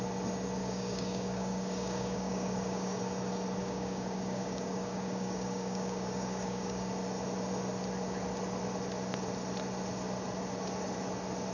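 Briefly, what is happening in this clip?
Steady cabin noise of a Bombardier CRJ-700 regional jet taxiing, its rear-mounted CF34 turbofans at idle along with the cabin air system: an even hum with a few held tones that stays level throughout.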